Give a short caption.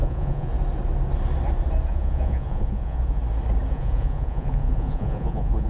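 Car engine and road noise heard from inside the cabin as the car drives slowly through shallow floodwater on the road: a steady low rumble with a wash of noise from the tyres in the water.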